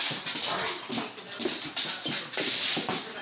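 A German shepherd and another dog play-fighting, with frequent short, irregular whines and yips and scuffling knocks as they grapple.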